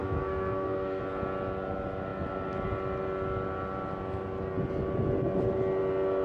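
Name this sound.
engine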